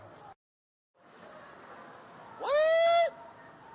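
A person's loud, high-pitched yell, rising sharply and then held for under a second, a little past halfway, over a steady background hubbub. The sound cuts out completely for about half a second near the start.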